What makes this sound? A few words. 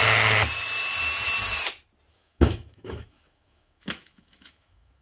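cordless drill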